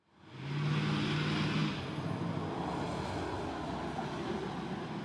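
Road vehicle sound on a wet street: an engine hum with tyre hiss. It fades in at the start, is loudest in the first two seconds, holds steady, then cuts off abruptly near the end.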